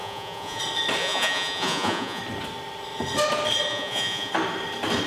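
Bottling-room machinery running with a steady whine that changes pitch a few times, with glass bottles clinking and knocking now and then.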